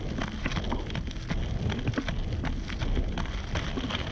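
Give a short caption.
Large inflated off-road inline skate wheels rolling over loose gravel: a continuous gritty crunch with many small irregular clicks of stones under the wheels.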